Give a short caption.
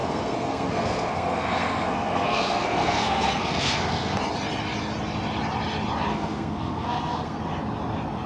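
Black Mamba microturbine of a Feibao Mirage F1 model jet, flying past with a rushing jet roar.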